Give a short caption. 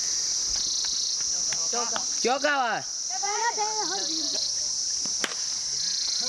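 A steady, high-pitched chorus of insects (cicadas/crickets) drones loudly throughout.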